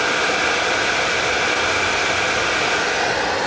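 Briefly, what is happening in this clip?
Heavy-duty handheld hair dryer blowing on high heat, a steady rush of air with a whine that shifts in pitch several times as it is moved over the canvas.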